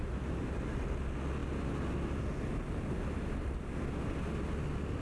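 Steady wind rush over a helmet-mounted microphone with a furry windshield, from a Triumph Bonneville motorcycle cruising at road speed. The parallel-twin engine's low steady drone runs underneath.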